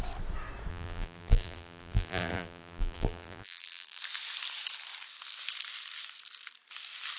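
Thick batter being poured from a metal bowl into a piping bag, with a few light knocks. About halfway through it gives way to a thin, steady rustling and crinkling as the piping bag is handled in a plastic jug.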